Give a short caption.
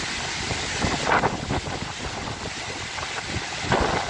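Strong storm wind gusting and buffeting the microphone, rising and falling in waves.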